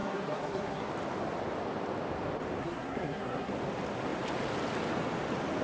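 Sea surf washing steadily on rocks. A sustained, steady tone with several pitches starts just before the end.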